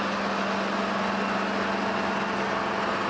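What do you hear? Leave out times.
Heavy road-paving machinery running steadily, its diesel engines giving a constant, unchanging drone.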